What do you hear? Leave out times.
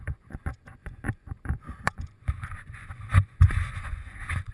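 Mountain bike riding fast down a dirt and gravel trail.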